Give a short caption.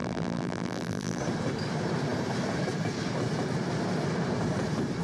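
Electric passenger trains passing on a multi-track main line.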